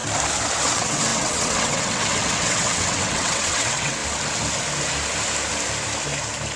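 Tracked Argo amphibious ATV driving through deep mud and water: a steady rush of churning, splashing mud and water over the low drone of its engine.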